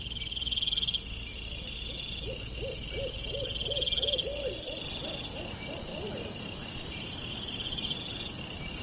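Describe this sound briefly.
Crickets chirping at night.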